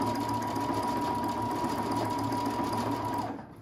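Brother Innov-is 200 sewing machine running steadily while stitching a wide decorative stitch, with a steady high whine. It stops about three and a half seconds in.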